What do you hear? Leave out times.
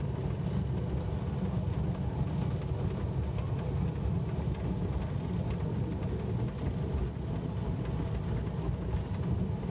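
Rail-converted Land Rover heard from inside its cab while travelling along the narrow-gauge track: the engine running steadily under a constant low rumble, with no change in pace.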